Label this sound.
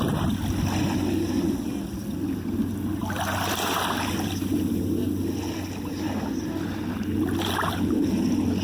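beach ambience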